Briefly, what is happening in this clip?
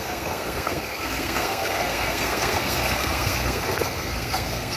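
Heavy truck's diesel engine running as it drives off the ferry across the steel landing ramp, with several metallic clanks as its wheels roll over the ramp's plates.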